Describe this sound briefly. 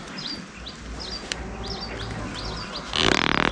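Small birds chirping over and over in short high notes.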